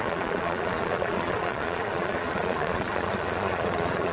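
River water rushing over rocks close to the microphone: a loud, steady rush.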